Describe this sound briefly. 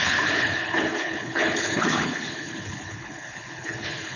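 Automatic dough cutter on a bread production line running.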